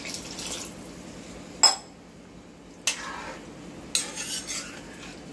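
Water poured from a small glass into a steel kadhai of curry, then a steel ladle stirring and clinking against the pan, with a few sharp clinks, the loudest about two seconds in.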